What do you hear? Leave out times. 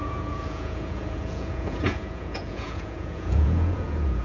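Forklift running as it is driven.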